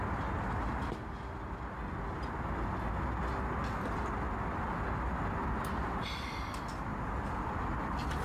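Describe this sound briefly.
Steady road traffic noise, with a few short clicks.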